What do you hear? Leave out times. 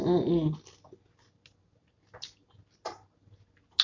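A person eating a mouthful of a veggie burrito bowl.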